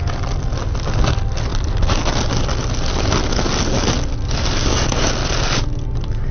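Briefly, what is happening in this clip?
Tissue paper and clear plastic wrapping crinkling and rustling as a small besom broom is unwrapped by hand.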